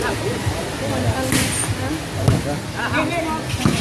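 A volleyball struck by players' hands and arms three times during a rally, short hits about a second apart, the middle one the loudest, with voices chatting in the background.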